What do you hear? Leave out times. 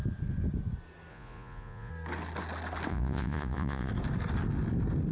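RC model Yak 54 landing.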